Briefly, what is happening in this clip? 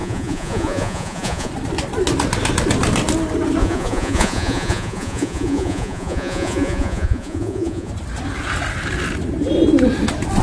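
Domestic pigeons cooing over and over in low, warbling calls.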